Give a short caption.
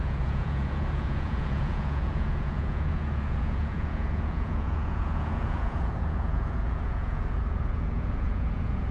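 Steady road noise inside a moving car's cabin: low engine and tyre rumble with a wash of wind and road hiss.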